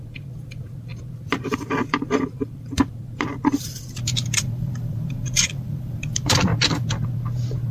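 Irregular clicks and short scrapes of hard 3D-printed PLA plastic parts being handled: twist-locking pins fitted to a hexagonal bracket and the arm's rods moved on their pivots.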